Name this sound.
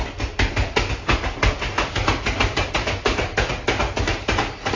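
punching bag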